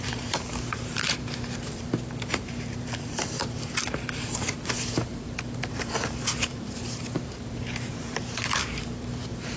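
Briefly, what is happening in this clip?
Pages of a small handmade junk journal made from old calendar paper being turned and handled.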